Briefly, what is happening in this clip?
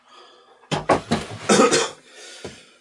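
A man coughing in short fits.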